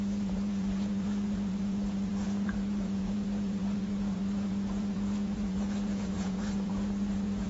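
A steady low hum: one tone with fainter overtones above it.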